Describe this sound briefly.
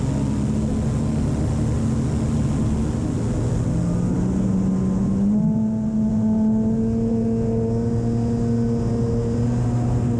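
Radio-controlled model airplane's motor running continuously under a rushing noise, its pitch shifting with the throttle.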